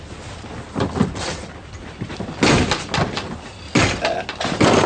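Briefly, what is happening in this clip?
Rear doors of an ambulance being unlatched and swung open: a quiet start.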